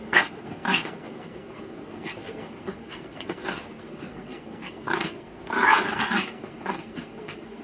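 Pomeranian puppy playing wildly on a bed, giving short growls and scrabbling on the bedding in a string of uneven bursts, the longest about five and a half seconds in.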